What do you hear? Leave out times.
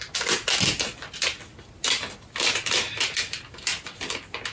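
Plastic packaging of a Raspberry Pi Pico crinkling and crackling in the hands as the pack is pulled open without a knife. The crackles come thick and irregular.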